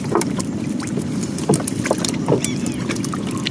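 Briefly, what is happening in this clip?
Water splashing and dripping around a small boat, with scattered knocks over a steady low rumble.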